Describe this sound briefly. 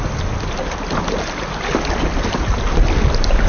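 Kayak being paddled on a river: paddle blades dipping and splashing and water lapping against the hull, with wind rumbling on the microphone.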